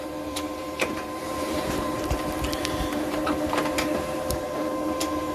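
Document scanner's automatic sheet feeder running, its motor humming steadily as it draws the sheets through one after another, with scattered clicks of the paper-handling mechanism.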